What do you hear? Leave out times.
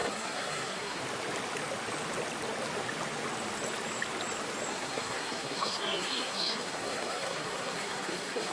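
Mountain stream and small waterfall rushing steadily over rocks.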